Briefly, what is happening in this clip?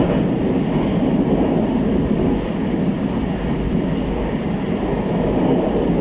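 Inside a moving 81-765/766/767 metro car: the steady rumble of the train running between stations, wheels and running gear on the rails.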